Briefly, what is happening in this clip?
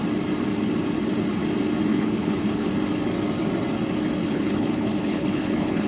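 Ninja air fryer running: a steady fan hum with a low steady tone.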